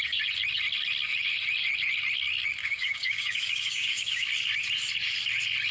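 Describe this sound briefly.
Dense, unbroken chatter of swiftlet chirps and twitters, the lure call used to draw swiftlets to a nesting house. The chirping is high-pitched and steady in level throughout.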